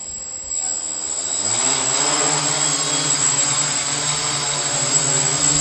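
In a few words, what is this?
hexacopter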